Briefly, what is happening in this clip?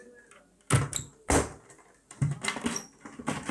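Dry debris (lint, crumbs, paper scraps and small hard bits) being dumped out of a Dyson vacuum's bin onto a shag rug. It comes in long bursts of crackling and rattling, with several sharp clicks and knocks between the bursts.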